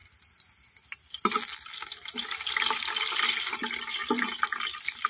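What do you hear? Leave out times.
Sliced onions sizzling in hot oil in a metal cooking pot: a dense, steady hiss full of small crackling pops.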